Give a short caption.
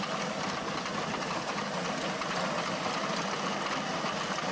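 Farm machine's engine running steadily with a mechanical clatter.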